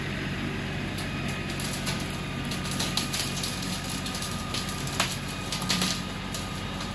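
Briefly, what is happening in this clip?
LS XR3135 compact tractor's diesel engine running steadily under load while its front loader bucket pushes into a brush pile.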